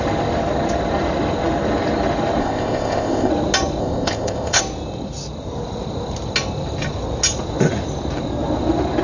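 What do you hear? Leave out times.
Hand-cranked Champion 400 forge blower whirring steadily as it is cranked, forcing air into the coal fire.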